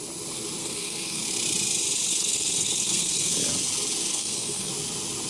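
High-pitched insect buzzing: a hissing drone that swells about one and a half seconds in, holds for under two seconds, then fades back into a steady background hiss.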